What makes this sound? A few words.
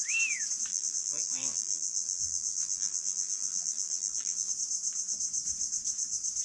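insects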